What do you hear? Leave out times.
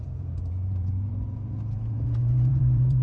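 Ford F-450 pickup's engine heard from inside the cab, pulling hard through standing water.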